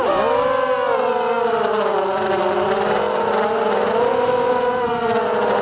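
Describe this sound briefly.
Brushless motors (DYS BE1806 2300KV) and 5x4 propellers of an FPV racing quadcopter whining in flight, the pitch wavering as the throttle changes.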